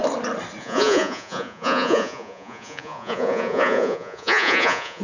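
Yorkshire terrier growling with short barks as it is held on its back and tickled. The bursts come in uneven fits, loudest at the start and again from about four seconds in.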